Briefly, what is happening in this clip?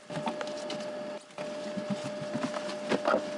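Handling noise from a phone being moved around: scattered soft knocks and rustles over a faint steady hum.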